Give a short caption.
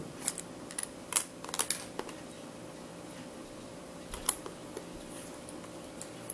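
Scattered small clicks and taps from handling an iPhone and its SIM card and SIM tray.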